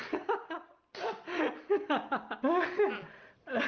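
A woman's voice groaning and gagging in disgust after swallowing a spoonful of insect larvae, in repeated loud bursts mixed with laughter.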